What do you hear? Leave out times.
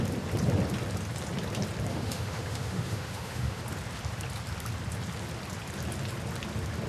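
Steady rain falling on wet pavement, drops splashing into shallow puddles.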